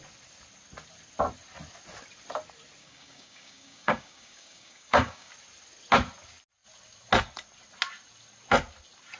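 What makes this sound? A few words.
knocking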